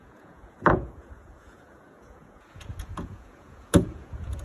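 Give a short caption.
Wooden deck boards being set down and knocked into place on joists, a string of separate wooden knocks.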